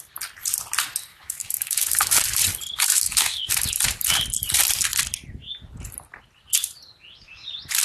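Live fish being picked out of a cast net by hand and dropped into a plastic bucket: an irregular run of crackling, rustling and wet slapping from the net mesh and flapping fish, busiest from about one and a half to five and a half seconds in.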